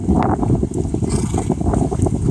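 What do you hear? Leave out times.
A horse moving on turf, with soft, irregular hoofbeats, over a steady low rumble of wind on the microphone.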